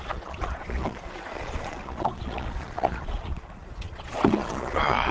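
Strong wind buffeting the microphone as a canoe is paddled through choppy water, with small waves and paddle strokes splashing against the hull and a louder rush of water near the end.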